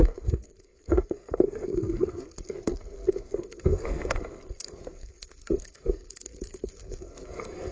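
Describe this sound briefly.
Water gurgling and sloshing around an underwater camera, with many small knocks and clicks.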